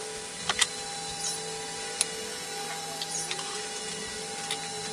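Small handwork on a lamp's electrical wire: a few sharp clicks and ticks of wire and a small hand tool being handled, two close together early on and others spaced a second or more apart, over a faint steady hum.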